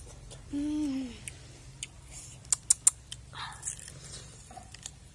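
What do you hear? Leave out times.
A child biting and chewing crisp slices of green ambarella (cóc).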